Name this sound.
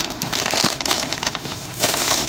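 plastic packaging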